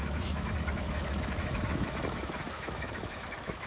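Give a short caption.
Diesel engine of a Mercedes-Benz Unimog UX100 truck idling, with an uneven clatter.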